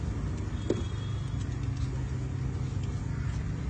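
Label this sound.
vehicle engine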